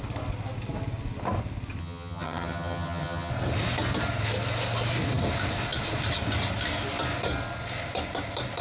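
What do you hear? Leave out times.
Food sizzling in a hot wok.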